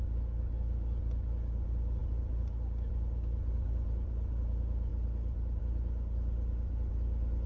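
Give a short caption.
Single-engine piston aircraft engine and propeller running at a steady speed, heard inside the cockpit, with a constant low drone.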